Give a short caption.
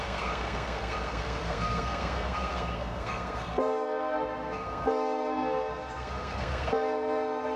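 Freight cars (covered hoppers, a caboose and tank cars) rolling past, their wheels rumbling and clattering on the rails.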